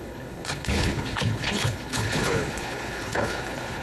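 Chef's knife chopping into a cooked lobster's shell on a cutting board: a run of irregular knocks and cracks, the loudest two near the end.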